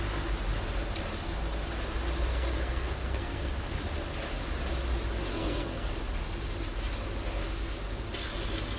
einschippen von sand in schubkarre, strassenverkehr
soundmap nrw:
projekt :resonanzen - social ambiences/ listen to the people - in & outdoor nearfield recordings
gladbacherstrasse